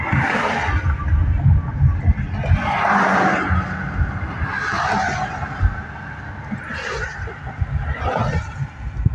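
Inside a moving car at road speed: a steady low rumble of tyres and engine, with about five swells of rushing noise, each a second or so long.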